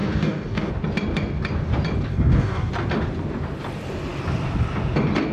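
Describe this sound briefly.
Rapid, irregular metallic clanking and knocking from work on cut steel bridge-girder sections, over a steady engine drone.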